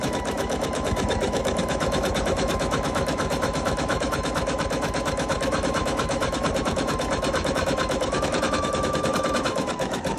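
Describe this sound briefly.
Computerized embroidery machine: a few clicks.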